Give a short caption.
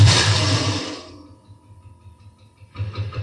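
Film soundtrack played through a TV.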